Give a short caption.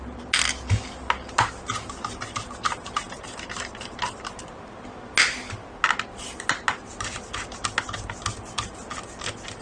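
Irregular small sharp clicks and taps of a screwdriver working the screws out of a laptop's bottom cover, one screw after another.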